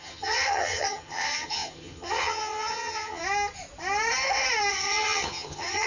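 A young girl crying: a string of drawn-out, wavering wails with short breaks between them.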